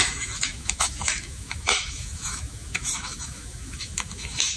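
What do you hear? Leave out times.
Plastic spatula scraping and prying pressed makeup out of a compact's small metal pan: an irregular string of sharp clicks and short scrapes of plastic on metal and plastic.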